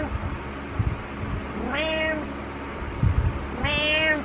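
Domestic cat meowing three times, about two seconds apart, each meow rising then falling in pitch. Soft low bumps come between the meows.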